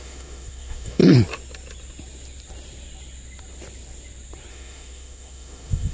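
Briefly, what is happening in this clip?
Outdoor field ambience with a steady high drone and a low hum.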